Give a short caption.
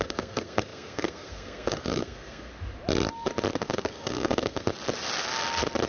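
A 260-shot consumer firework cake firing a rapid string of shots and bursts.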